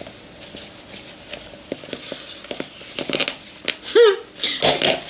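Metal bundt pan handled over a glass cake plate as a cake is turned out: small clinks and knocks, then two sharp knocks close together near the end. Shortly before the knocks comes a brief vocal sound that rises and falls in pitch.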